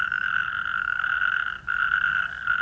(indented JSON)
{
  "title": "Frogs near Babenhausen, Deutschland - Noisy Frogs in a spring evening in a big puddle",
  "date": "2013-05-04 21:19:00",
  "description": "Recorded with a Zoom H2n during a stroll trough the fields and woods near Babenhausen - a sunny Saturday evening after a cold and rainy day. Next to the town so much nature - so amazing, we love this place!",
  "latitude": "49.96",
  "longitude": "8.93",
  "altitude": "128",
  "timezone": "Europe/Berlin"
}